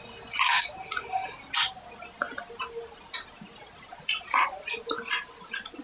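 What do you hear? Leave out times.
A person chewing apple.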